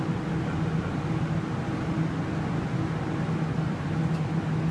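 A steady low hum with a faint hiss under it, holding one even pitch without change.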